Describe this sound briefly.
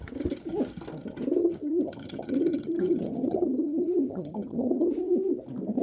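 Rock doves (feral pigeons) cooing, low throaty coos overlapping without a break.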